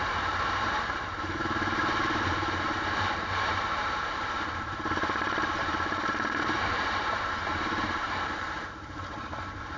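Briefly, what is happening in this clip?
Motorcycle engine running close up as the bike is ridden over a rough dirt track.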